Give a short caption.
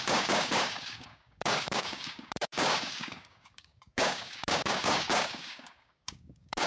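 Rapid-fire strings from several semi-automatic rifles on a firing line: sharp cracks in irregular clusters of several shots each, overlapping and ringing out, with short pauses between clusters.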